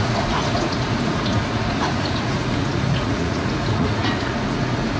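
Hot oil sizzling steadily as cut potato chips fry, with a few light clicks as more raw chips are dropped into the pan.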